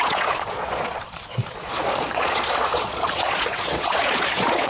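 Footsteps wading through shallow marsh water in rubber waders, with irregular sloshing splashes and the swish of tall grass brushing past.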